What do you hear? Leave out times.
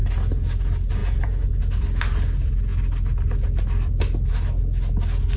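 Paper flour bag crinkling and rustling as flour is poured from it into a mug, with a few faint ticks over a steady low hum.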